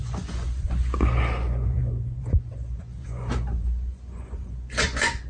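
52-inch Hunter ceiling fan running with a steady low hum after being balanced, with light scattered clicks. A sharp click comes about two and a half seconds in, and a loud double clack about five seconds in.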